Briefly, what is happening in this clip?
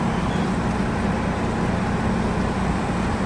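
Ferry boat's engines running with a steady low drone, heard on deck.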